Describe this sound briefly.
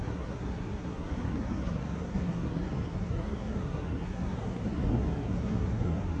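Steady rushing of river water flowing over a shallow rocky riffle.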